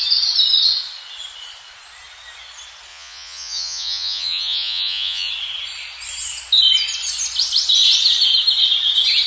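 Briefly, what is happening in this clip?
Small birds chirping and trilling in quick high phrases, in three stretches with short lulls between them.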